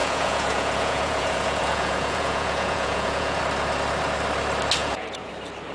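Dump truck engine idling steadily. About four and a half seconds in it cuts off suddenly, leaving a much quieter background.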